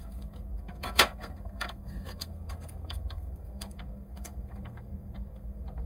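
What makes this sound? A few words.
clicks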